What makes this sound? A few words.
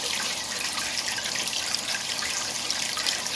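aquarium water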